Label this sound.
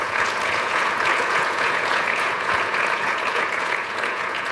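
applause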